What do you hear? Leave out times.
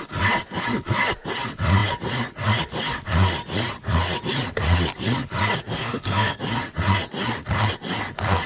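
Silky hand pruning saw cutting through a fallen tree.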